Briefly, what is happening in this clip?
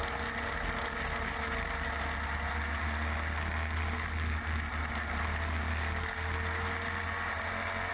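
Classic racing sidecar outfit's engine running at race speed, its pitch rising and falling through the gears.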